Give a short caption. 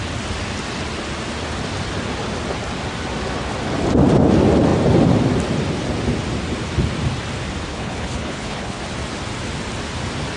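Thunder over a steady hiss of rain.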